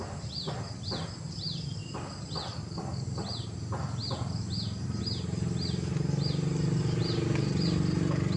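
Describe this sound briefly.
Outdoor garden ambience.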